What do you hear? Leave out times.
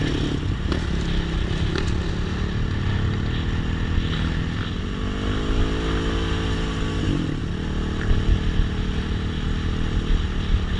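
Trail motorcycle engine running on the move, its revs repeatedly rising and falling, with occasional sharp knocks and clatter.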